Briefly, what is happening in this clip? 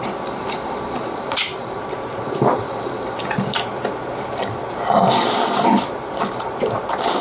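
A person slurping instant ramen noodles from a cup: four loud slurps.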